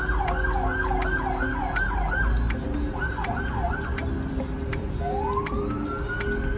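Emergency-vehicle siren sounding a fast yelp, quick falling sweeps about three or four a second with a short break. About two thirds of the way in it switches to a slow wail that rises and holds its pitch. Under it runs a steady low rumble.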